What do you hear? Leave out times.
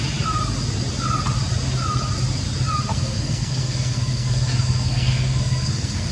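A steady low engine-like drone.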